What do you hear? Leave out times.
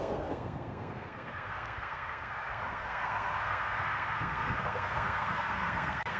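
Electric freight locomotive and a long train of log-loaded wagons approaching and passing close by at speed.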